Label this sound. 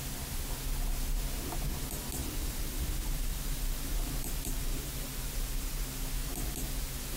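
computer input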